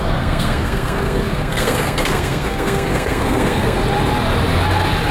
Walking in the night market, Traffic sound
Yilan County, Taiwan